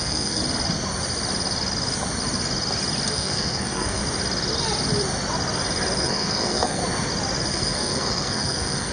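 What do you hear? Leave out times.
Insects calling in the forest.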